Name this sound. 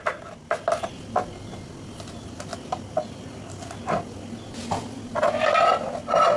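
knife chopping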